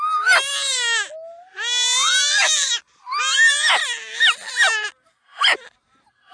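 A dog howling along with a baby's squealing cries: a series of long, high, wavering calls with short breaks between them.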